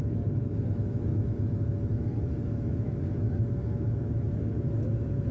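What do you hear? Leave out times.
Steady drone of an airliner's engines heard from inside the cabin.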